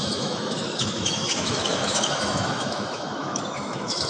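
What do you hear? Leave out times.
A basketball bouncing over and over on an indoor court floor as players dribble and drive, mixed with quick footsteps and short high sneaker squeaks. The gym's large hall carries a little echo.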